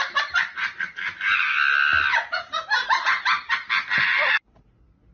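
A person laughing hard off-camera in quick repeated bursts, with a longer, higher held laugh partway through. The laughter cuts off abruptly about three-quarters of the way in.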